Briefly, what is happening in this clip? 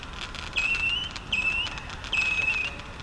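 50-shot Super Saturn missile battery firing.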